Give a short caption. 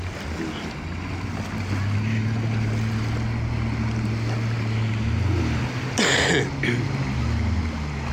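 Jet ski engine droning steadily as the watercraft cruises and turns.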